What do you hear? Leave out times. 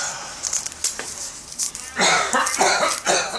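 A sick man coughing in fits.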